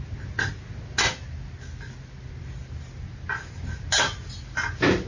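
About six sharp clicks and taps from hands working on a vintage Sears single-mantle pressure lantern's fount, the loudest about three and a half seconds in, over a faint low hum.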